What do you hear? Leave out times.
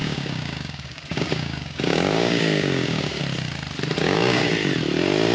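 Dirt bike engine revving in three rising and falling surges under load as the rider tries to power it out of a gully.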